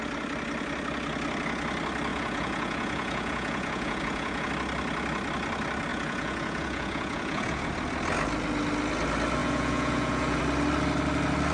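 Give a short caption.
Ford 7.8L diesel engine of a 1988 Ford F800 running, heard close up at the open engine bay.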